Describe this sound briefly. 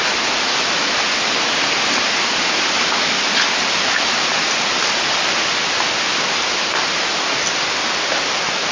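Waterfall rushing steadily, an even continuous noise of falling water, with a few faint clicks here and there.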